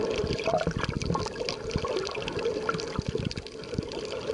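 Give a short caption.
Water heard by a camera held underwater: a steady, muffled wash of moving water with a constant hum, scattered with irregular small clicks and crackles.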